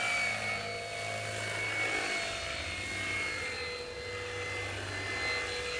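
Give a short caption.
Small RC foam airplane's BM2410-12 brushless outrunner motor and 12x6 propeller whining, the pitch stepping up and down with repeated throttle changes.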